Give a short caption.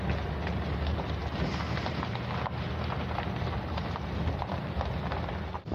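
Loud, steady wind noise on the microphone with a heavy low rumble, as when filming from a moving vehicle.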